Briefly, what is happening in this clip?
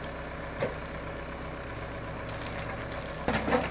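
Backhoe loader's diesel engine running steadily while it digs.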